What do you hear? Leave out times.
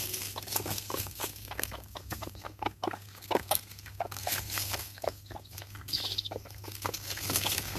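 Helmeted guineafowl pecking seed off the tops of wooden stumps: an irregular, continuous run of sharp beak taps on wood and the crunch of seed, with a few louder knocks.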